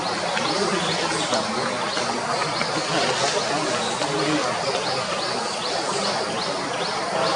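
Forest ambience: a steady hiss with many short, high chirps that fall in pitch, repeating irregularly about once or twice a second.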